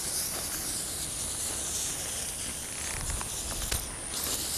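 Hand-pump garden pressure sprayer hissing softly as its wand mists the leaves of potato plants. One sharp click comes about four seconds in.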